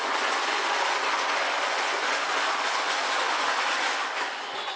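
Plastic push-along toy lawn mower rolling over a tile floor, its wheels and the balls in its dome making a loud, continuous clatter that eases slightly near the end.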